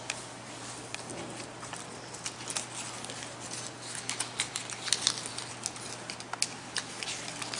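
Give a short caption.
Irregular light clicks and taps of footsteps and a handheld camera being carried and handled, over a steady low hum.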